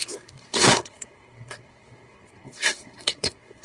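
Plastic wrapping crinkling in short bursts as hands handle a bagged jersey, loudest about a second in, with a few quicker rustles near the end.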